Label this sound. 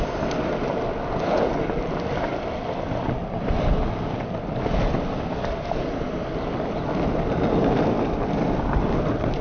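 longboard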